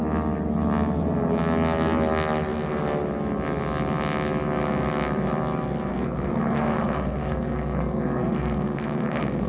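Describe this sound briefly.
Several propeller airplanes flying overhead in formation, their engines droning loudly.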